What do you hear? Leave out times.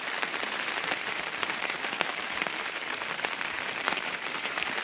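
Steady rain falling on a surface: a dense, even hiss made up of many small ticks of drops.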